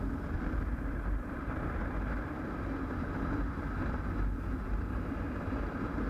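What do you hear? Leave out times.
Motorcycle cruising steadily at highway speed: a low engine and road drone under a constant rush of wind over the microphone.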